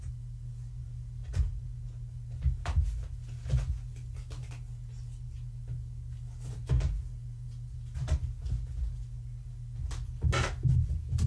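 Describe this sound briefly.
Irregular knocks and bumps that come in small clusters.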